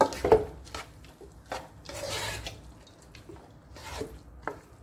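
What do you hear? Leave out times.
Black spatula stirring and tossing noodles with corned beef and vegetables in a stone-coated nonstick pan: irregular scrapes and clicks against the pan.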